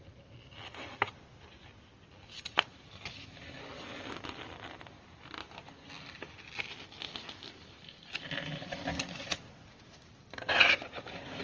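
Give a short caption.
Hands handling packaging in a cardboard box.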